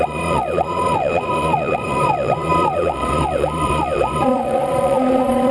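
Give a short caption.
Fire truck's diesel engine running as the truck pulls out.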